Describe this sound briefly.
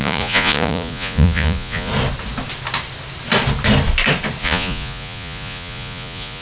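Handling noise: a run of irregular knocks, clicks and short rustles as the camera is moved about among the terrarium's artificial fern leaves.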